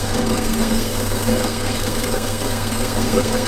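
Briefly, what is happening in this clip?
Belt-driven workshop machine running steadily with an even motor hum, set to a higher speed on its pulleys.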